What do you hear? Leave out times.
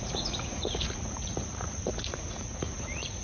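Steady high insect chorus.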